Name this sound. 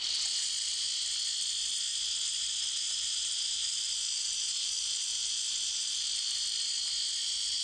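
toy motor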